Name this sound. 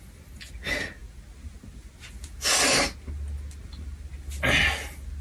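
breathing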